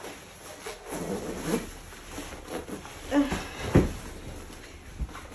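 Rustling of a winter parka's fabric as it is zipped up, with a few soft knocks and a sharp thump about three and a half seconds in.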